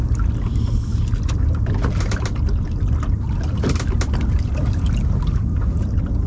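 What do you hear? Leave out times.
Small fishing boat on the water: a steady, loud low rumble with scattered sharp ticks throughout.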